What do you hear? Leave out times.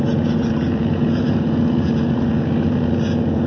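A steady engine hum at a constant pitch.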